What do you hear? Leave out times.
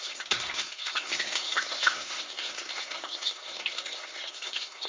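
An egg frying in a wok of hot oil.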